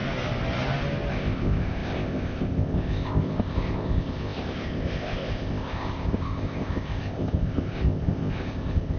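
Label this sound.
RC airplane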